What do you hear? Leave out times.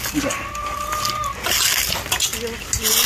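A handful of sharp knocks and thuds.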